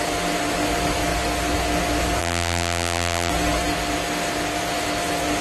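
Aquarium pump running: a steady hiss with a constant hum, its lower tone pulsing evenly.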